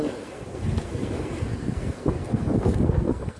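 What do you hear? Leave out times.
Wind buffeting the microphone over open sea, with water washing around a small outrigger boat. There are low knocks and rustling as a nylon gill net is hauled over the side and picked by hand.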